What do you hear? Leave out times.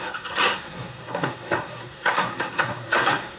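Screwdriver working a stubborn screw out of a microwave's sheet-metal casing: irregular metallic clicks, scrapes and rattles.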